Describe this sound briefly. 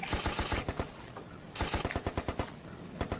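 A cat chattering.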